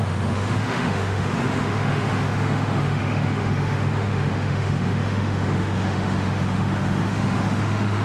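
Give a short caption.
Big diesel engines of classic earthmoving machines, a crawler bulldozer and a motor scraper, running under load as they work and pass by. A steady low engine drone whose pitch shifts a few times as the machines move.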